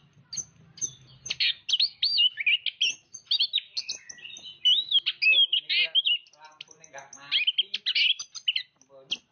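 Chestnut-capped thrush (anis kembang) singing without pause: a fast, varied stream of high whistled notes, rising and falling sweeps and trills.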